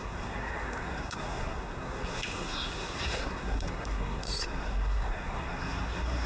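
Spinning reel and line being worked for a cast: a few light clicks, then a brief hiss about four and a half seconds in as the line goes out, over a low steady background rumble.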